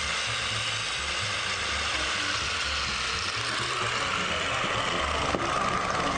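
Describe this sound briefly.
Angle grinder coming on abruptly and running steadily, its abrasive disc cutting through the 3 mm steel cable of a freight-elevator hoist at the winch drum.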